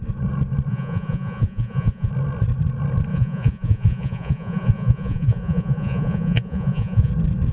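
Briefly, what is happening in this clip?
Steady, loud riding noise from a bicycle in motion, heard through a handlebar-mounted camera: a low rumble with a constant hum and a few faint ticks.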